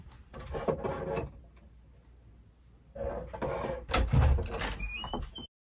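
Front door being unlatched and opened: rustling, then clicks and a heavy knock at the latch, followed by a few brief high squeaks. The sound cuts off abruptly.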